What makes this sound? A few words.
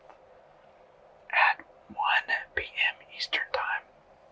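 whisper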